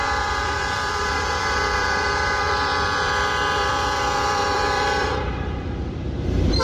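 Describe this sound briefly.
EMD GP38 diesel locomotive's horn sounding the road-crossing warning: a long blast, a short one and another long one. Underneath is the train's rumble.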